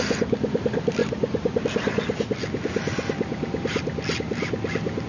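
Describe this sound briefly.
A fishing reel is wound against a hooked fish: faint scraping and clicks from the reel handle. Under it runs a steady, rapid, low throb.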